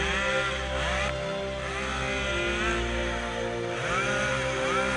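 Stihl top-handle chainsaw revving up and dropping back about six times as it cuts branches off a Douglas fir trunk.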